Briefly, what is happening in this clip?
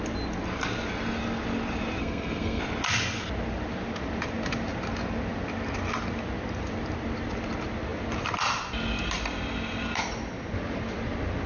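MiniDV camcorder's tape compartment being handled: sharp plastic clicks and snaps as the door is opened, the cassette is loaded and the holder and door are pushed shut.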